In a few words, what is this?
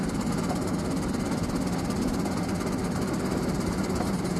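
railcart engine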